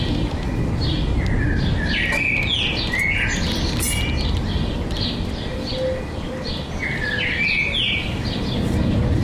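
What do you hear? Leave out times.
Small birds chirping on and off, short rising notes in quick runs of two to four, over a steady low outdoor background rumble.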